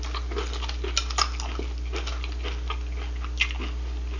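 Metal spoon clinking and scraping against a glass bowl of cereal and milk as a spoonful is scooped up, with two sharp clinks just over a second in and another about three and a half seconds in. Soft chewing in between.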